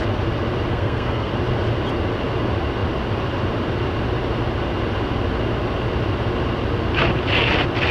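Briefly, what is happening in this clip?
Steady cabin noise of a car driving on a snow-covered road, with the heater fan blowing on high for defrost.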